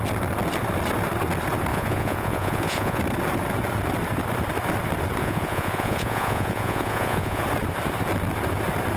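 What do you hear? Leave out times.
Unlimited hydroplane's turbine engine running steadily at racing speed, heard from an onboard microphone by the engine exhaust, mixed with heavy wind buffeting and hull spray.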